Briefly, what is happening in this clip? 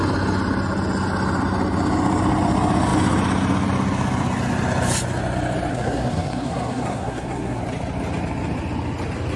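Freight train passing.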